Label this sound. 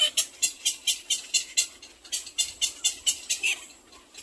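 heron chick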